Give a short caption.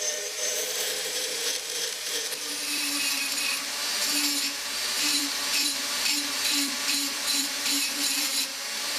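Handheld rotary tool spinning a small abrasive disc against the rusty steel socket of a bayonet, grinding off rust, its motor note wavering under the pressure.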